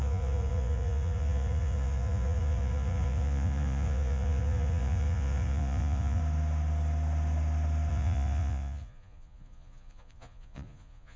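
New Holland LS160 skid-steer loader's engine running steadily under load, with a held whine over its low drone, while its auger attachment works a post hole. It cuts off suddenly about eight and a half seconds in, leaving quieter outdoor background with a few faint knocks.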